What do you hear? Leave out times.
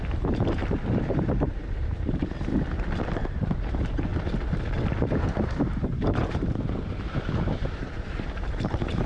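Wind buffeting the microphone of a camera riding along on a mountain bike at speed, with frequent short knocks and rattles throughout.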